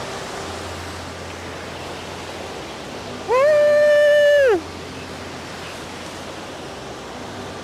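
Small waterfall rushing loudly and steadily as water pours over a dam-like weir. About three and a half seconds in, a single loud high held call of about a second rises in and falls away over the rushing water.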